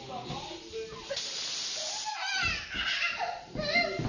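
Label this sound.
air blow gun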